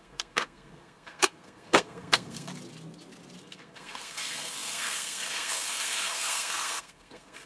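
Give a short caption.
Metal parts of a Hitachi CJ 60V jigsaw clattering as they are set into a plastic tray.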